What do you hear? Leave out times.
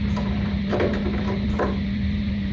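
Scattered light metal clicks, about five in all, as the centerstand pivot bolt is spun out of its bushing by hand and drawn out. A steady low hum runs underneath.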